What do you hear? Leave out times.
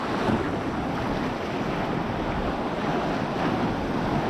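Sea surf washing steadily onto the shore, with wind on the microphone.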